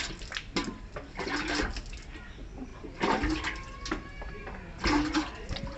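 Milk squirting into a steel pail during hand milking of a cow: faint, short hissing spurts coming irregularly, about once a second.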